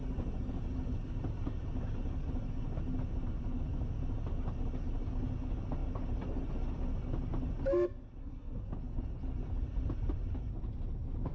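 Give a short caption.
Narrow-gauge steam locomotive running, with steady rumble and rail clatter.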